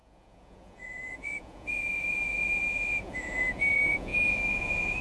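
Someone whistling a slow tune: a string of clear held notes that step up and down in pitch, starting about half a second in. Faint outdoor background noise fades in from silence at the start.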